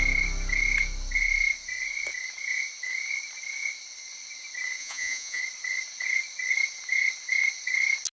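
A loud low pitched drone that stops abruptly about one and a half seconds in, followed by a high, even chirping repeating about three times a second, cricket-like; a sharp click near the end cuts it off.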